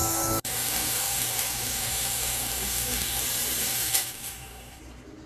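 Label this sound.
fogger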